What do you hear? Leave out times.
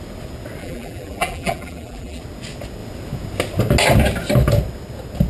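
Hand tools and metal chainsaw parts being handled on a workbench: a few light clicks.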